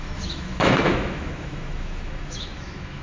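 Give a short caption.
Small birds chirping here and there over a low steady hum, with one sharp bang.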